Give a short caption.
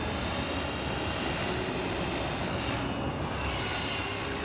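Radio-controlled helicopter turning slow pirouettes in a low hover. The rotor and motor whine rise and fall in pitch as it turns, over a high steady whine.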